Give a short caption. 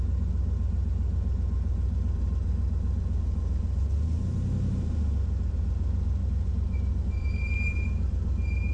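Boosted 408 cubic-inch LS V8 running at a steady idle, heard from inside the car's cabin.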